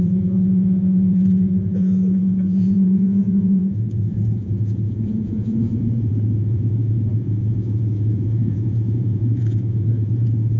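Steady low drone in the cabin of a Boeing 777-300ER on the ground, with a higher hum that cuts out about three and a half seconds in, leaving a lower steady hum.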